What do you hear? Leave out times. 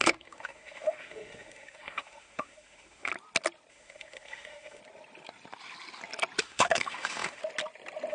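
Water sloshing and gurgling as heard underwater through a camera's microphone, muffled, with a few sharp clicks.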